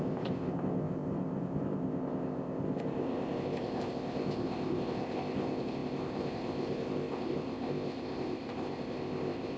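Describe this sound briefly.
Jet airliner cabin noise heard from a window seat: the steady roar of the turbofan engines and rushing air, with a constant hum underneath.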